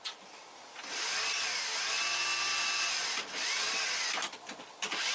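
Small electric power tool run in short bursts, its motor speeding up, holding a steady whine and winding down, then a second brief run, with a few sharp clicks of tool handling.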